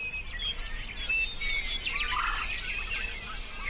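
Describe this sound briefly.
Birds chirping and twittering, many calls overlapping.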